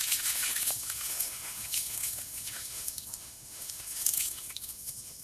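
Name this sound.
water splashing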